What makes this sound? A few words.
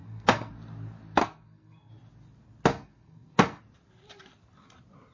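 wood chopping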